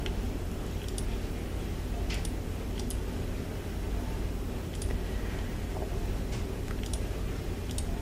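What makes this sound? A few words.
mouse click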